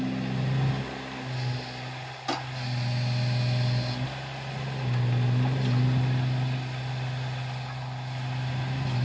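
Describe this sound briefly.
Kubota KX016-4 mini excavator's three-cylinder Kubota diesel engine running while the hydraulics work the boom and slew.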